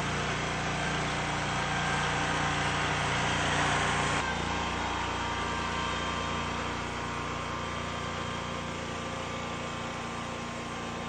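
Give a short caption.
Engines of a small asphalt roller and road-repair machinery running steadily.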